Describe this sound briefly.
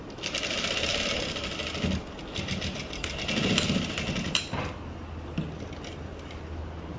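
Sewing machine stitching a patch pocket onto cotton fabric in two runs.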